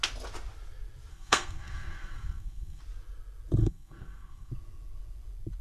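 Footsteps and scuffs on gritty concrete and debris, with several sharp clicks and knocks, the loudest about a second in and a low thump about three and a half seconds in, over a person's breathing and a steady low rumble.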